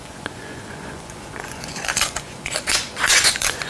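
A string of small sharp clicks and snips from handling fly-tying tools and wire at the bench. They start about one and a half seconds in, after a near-silent stretch, and the loudest comes a little past three seconds.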